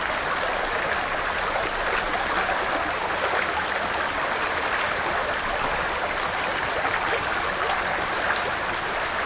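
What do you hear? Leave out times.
Shallow stream flowing over rocks, a steady rushing of water.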